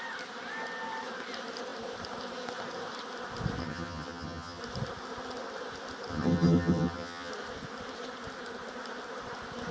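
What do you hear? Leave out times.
Honeybees buzzing in flight at a row of hive entrances: a steady hum of many foragers coming and going, still bringing in pollen late in the season. A few louder low bursts stand out now and then.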